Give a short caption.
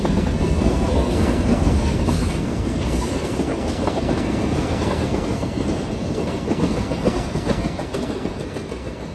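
Union Pacific freight cars rolling past at a grade crossing, with wheels clicking over the rail joints.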